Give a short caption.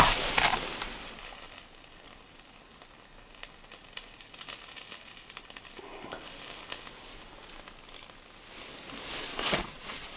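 Rustling, crinkling handling and a few light knocks inside a small steel wood stove as its first fire is laid and lit.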